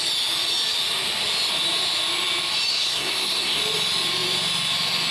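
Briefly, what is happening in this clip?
Handheld angle grinder sharpening a steel sickle blade.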